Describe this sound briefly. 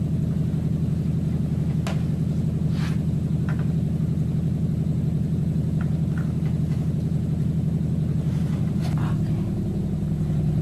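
A steady low mechanical hum.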